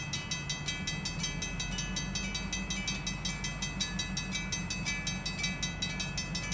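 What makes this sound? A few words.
diesel locomotive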